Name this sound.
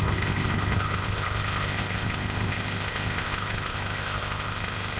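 diesel engine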